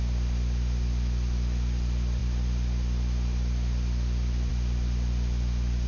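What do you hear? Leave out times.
Steady low electrical hum over constant hiss, with no speech heard.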